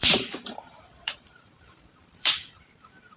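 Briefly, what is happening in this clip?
Sticks snapped by hand: faint rustling.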